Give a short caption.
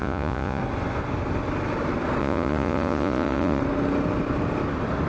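Dual-sport motorcycle riding along a dirt road: steady wind and engine noise on the rider's camera microphone.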